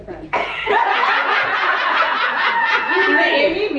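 A group of women laughing together and talking over each other, starting suddenly about half a second in.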